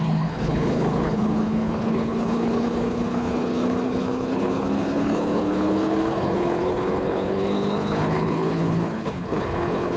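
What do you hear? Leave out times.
Onboard sound of a McLaren M10B Formula 5000's 5-litre V8 racing at full pace: the engine note climbs and falls over and over with throttle and gear changes, dropping under braking and rising again on the way out of corners, with brief breaks at the shifts.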